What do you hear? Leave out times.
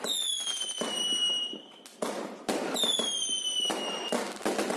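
Aerial fireworks going off in quick succession.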